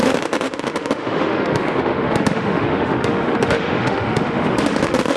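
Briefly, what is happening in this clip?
Fireworks display.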